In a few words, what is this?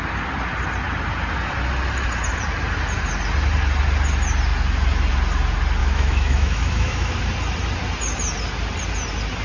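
ambient rumble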